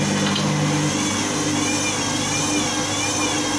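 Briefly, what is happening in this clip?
Candy front-loading washing machine turning its drum with water and laundry inside: a steady motor hum.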